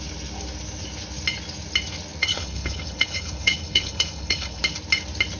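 A wooden spoon scrapes tempeh cubes off a plate into a pot of sofrito sizzling on the stove, with a run of quick light clinks of the spoon against the plate from about a second in, about two or three a second.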